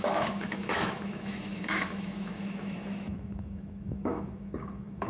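Perforated steel spatula stirring and scraping grated coconut against a steel pan while it fries in ghee, with scattered scrapes and light knocks on the metal over a steady low hum.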